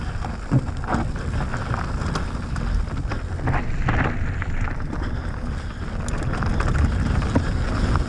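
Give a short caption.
Mountain bike descending a rocky dirt singletrack: wind buffeting the microphone over the rolling of knobby tyres on gravel, with frequent clicks and knocks as the bike jolts over rocks.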